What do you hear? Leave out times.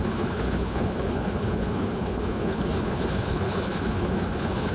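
A vessel underway at sea: a steady rush of churning water along the hull over a low engine rumble.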